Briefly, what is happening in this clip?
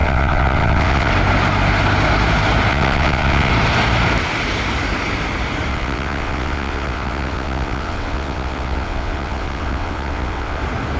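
A train passing close by.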